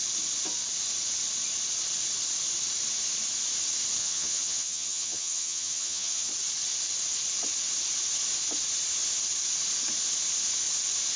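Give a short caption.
Raw chicken pieces sizzling in a frying pan over high heat.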